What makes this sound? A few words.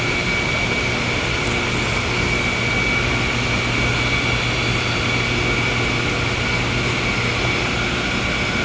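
machine drone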